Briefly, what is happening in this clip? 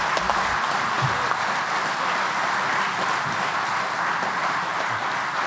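Audience applauding steadily.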